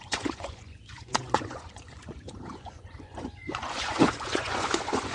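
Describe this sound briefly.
Irregular splashing and sloshing in shallow muddy water as hands grab a big catfish and rummage through water hyacinth.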